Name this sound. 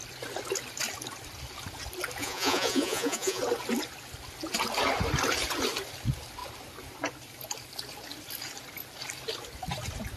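waves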